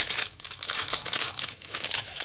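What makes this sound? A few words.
card pack wrapper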